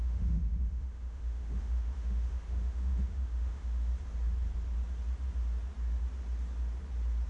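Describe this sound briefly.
Steady low rumble and hum of a large aquarium's water pump and aeration.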